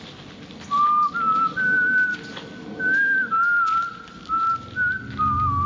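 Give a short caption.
A person whistling a slow tune, phrase after phrase with short pauses, the notes stepping up and down with a slight wobble.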